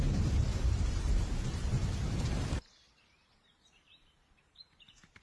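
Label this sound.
thunderstorm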